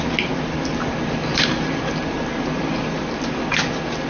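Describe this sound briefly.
Close-up chewing and wet squishing of sauced chicken wings being eaten and pulled apart, with scattered small sharp clicks now and then.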